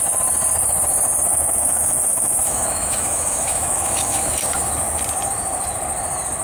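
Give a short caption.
Insects calling in the grass.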